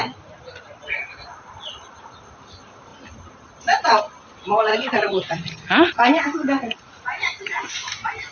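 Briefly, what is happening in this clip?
A steady high-pitched insect chorus drones without a break.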